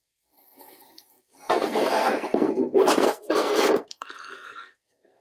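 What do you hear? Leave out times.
A stiff sheet of paper rustling and crackling as it is lifted and moved aside.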